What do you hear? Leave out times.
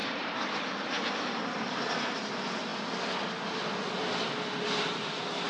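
Boeing C-17A Globemaster III's four Pratt & Whitney F117 turbofan engines on landing approach.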